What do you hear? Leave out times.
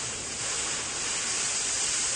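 Tornado-force wind as a steady, loud rushing noise, with gusts buffeting the phone's microphone.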